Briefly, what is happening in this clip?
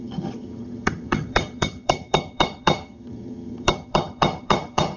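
A mallet striking a metal snap-setting tool, setting snap fasteners into leather on a metal base.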